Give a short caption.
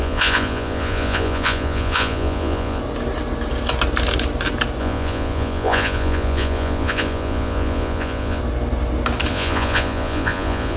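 Small, scattered plastic clicks and taps as a plastic scale model car's chassis is handled and pressed into its body.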